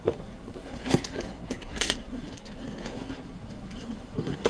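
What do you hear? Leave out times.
Light clicks and rattles of a small toy chain and plastic pieces being handled and fitted onto a pink plastic L.O.L. Surprise! capsule, with several sharper clicks spread through.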